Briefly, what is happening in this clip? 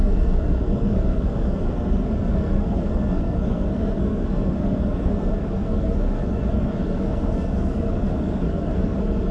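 Car being driven.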